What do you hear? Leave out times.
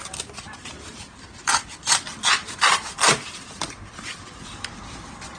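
Pieces of corrugated cardboard being handled and shuffled by hand. There is light rustling and rubbing.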